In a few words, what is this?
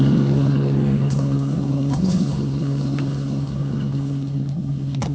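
motor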